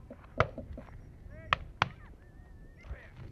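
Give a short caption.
Shotgun shots on a driven grouse drive.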